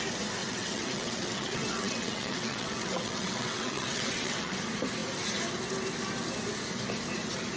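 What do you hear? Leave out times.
Chicken adobo sizzling in a frying pan while a wooden spatula stirs it, with a few sharp knocks of the spatula against the pan.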